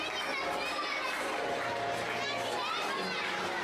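A crowd of young children cheering and shouting together, many voices overlapping, with a high rising shout about two and a half seconds in.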